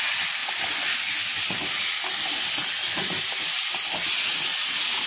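Pieces of yam sizzling in hot oil and spice paste in a wok, a steady hiss, while being stirred with irregular short scrapes and knocks against the pan.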